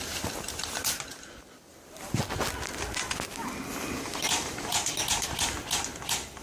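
Airsoft guns firing: a single sharp shot about a second in, a few scattered shots, then a quick irregular run of shots, about four a second, from about halfway through.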